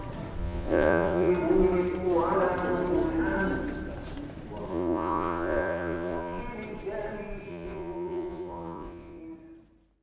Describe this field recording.
While walking in the Arabic part of Jerusalem I stopped for a while on a little market place. People are passing by and the evening prayer is being announced. (Recorded with Zoom4HN).